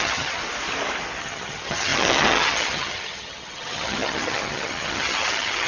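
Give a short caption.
Sea waves washing in.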